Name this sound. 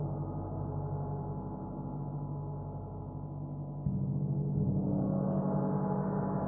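gong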